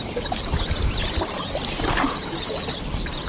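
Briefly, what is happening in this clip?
Sea water washing and sloshing among shoreline rocks: a steady hiss with small crackles.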